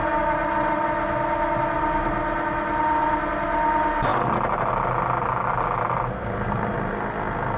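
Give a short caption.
Four tiny DC motors of a homemade matchbox drone spinning up with their propellers into a steady high whine.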